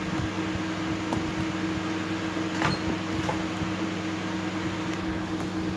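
Steady mechanical hum with a fixed low pitch. Over it, a faint plastic click about two and a half seconds in and a few fainter ticks as a phone's plastic back cover is prised off by hand.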